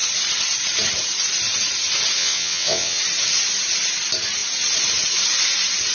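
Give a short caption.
Parboiled beef, carrots, daikon and onion sizzling in a steel wok over a gas flame while being stir-fried with a metal spatula, which scrapes and clicks against the pan now and then.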